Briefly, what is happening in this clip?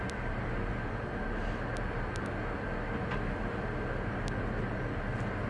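Steady low rumble and hiss inside a moving gondola cable-car cabin as it runs along the line, with a faint steady whine and a few light ticks.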